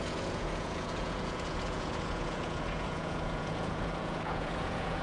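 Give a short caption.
Engine of the Falknes, a small cargo ship, running steadily as it passes close by, with a steady hiss over it.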